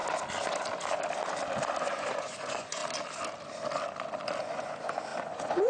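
Skateboard rolling on asphalt: a steady rolling rumble of the wheels, with frequent small clicks and knocks. Just before the end a loud, held pitched cry rises and falls.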